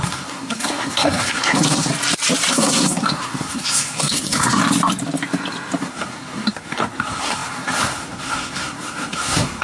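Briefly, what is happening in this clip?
Leftover water trickling and splashing out of a single-lever mixer tap's open body after its cartridge has been pulled, with small knocks of handling.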